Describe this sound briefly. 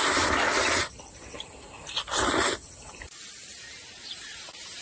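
Loud slurping of noodles in three hissing rushes.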